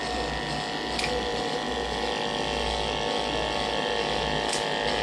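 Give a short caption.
Cordless electric animal clippers buzzing steadily as they shave the fur from a dog's abdomen in spay preparation.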